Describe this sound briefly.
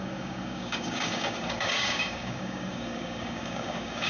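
Kobelco hydraulic excavator's diesel engine running steadily as the machine works.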